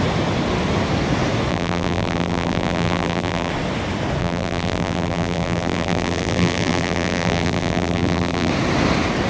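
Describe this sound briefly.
Sea waves washing and breaking on the rocks of a shoreline, swelling and easing, with wind buffeting the microphone.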